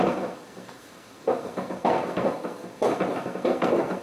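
Dry-erase marker writing on a whiteboard: a series of short strokes, with a pause about half a second to one and a half seconds in.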